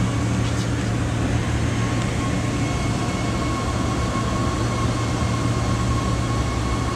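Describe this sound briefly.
Forklift's single-cylinder diesel engine running steadily with a low drone.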